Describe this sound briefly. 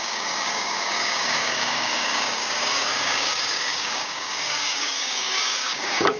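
Handheld electric circular saw running under load as it cuts through a wooden board, a steady, loud whine and rasp.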